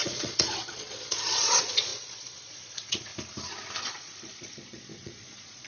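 Semolina-and-potato rolls deep-frying in hot oil in a kadhai, sizzling with scattered crackles, growing quieter over the last few seconds.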